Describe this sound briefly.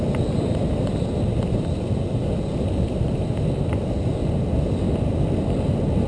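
Bicycle ridden fast over a dirt forest trail: a steady low rumble of wind buffeting the mounted camera's microphone together with tyre and frame rattle, with a few faint ticks.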